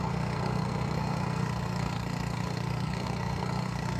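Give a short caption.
Engine-driven rice threshing machine running steadily with an even, rapid beat while rice sheaves are fed into its drum.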